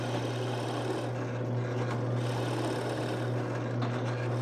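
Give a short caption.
A scroll saw running and cutting wood.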